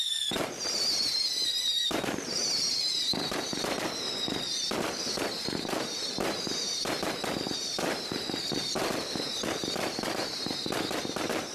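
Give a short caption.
Consumer display fireworks firing in quick succession.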